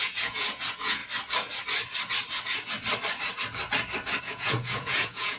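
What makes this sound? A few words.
pot scrubbing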